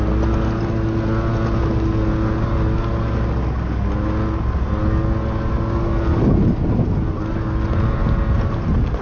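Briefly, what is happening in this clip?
Small 50cc motorbike engine running hard under way.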